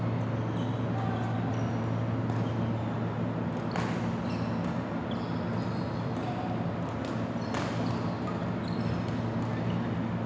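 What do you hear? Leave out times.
Badminton rallies: sharp cracks of rackets hitting shuttlecocks at irregular intervals, mixed with short high squeaks of court shoes on the floor, over a steady low hum.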